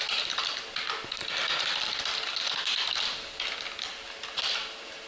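Typing on a computer keyboard: a quick run of keystrokes for about three seconds, then a few single key presses.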